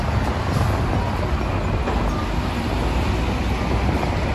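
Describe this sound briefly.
Wind buffeting the microphone over a steady rumble of street traffic.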